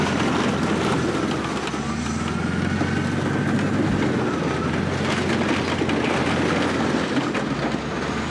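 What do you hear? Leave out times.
Caterpillar crawler bulldozer's diesel engine running under load as its steel tracks roll over piled dirt bikes. Plastic and metal crunch and snap under it, with clanking from the tracks.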